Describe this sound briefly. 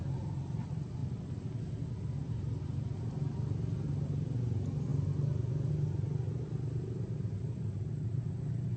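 Steady low engine hum, like a motor vehicle running, its pitch drifting slightly, with a faint steady high-pitched tone above it.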